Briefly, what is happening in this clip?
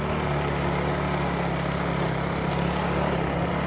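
Motorcycle engine running while being ridden over a rough dirt track. The engine note shifts several times.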